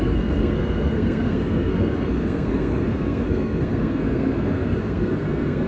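NYC subway car in motion, heard from inside the car: a steady, heavy rumble. A faint high whine sits over it for the first two seconds or so.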